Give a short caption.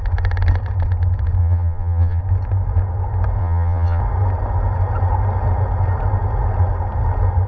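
Loud, steady low rumble of wind and road vibration on a handlebar-mounted action camera as a bicycle rolls along, with a few sharp knocks as the wheels hit bumps in the bridge and boardwalk deck.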